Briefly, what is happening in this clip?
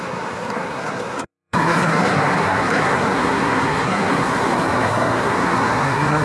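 Road traffic passing close by.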